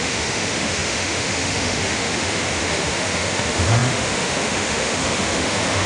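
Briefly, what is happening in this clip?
Steady rush of a waterfall's falling water, growing a little louder.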